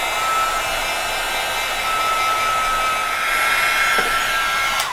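Heat gun blowing: a steady rush of air with a fan whine, switched off about five seconds in, the whine falling away as the fan winds down.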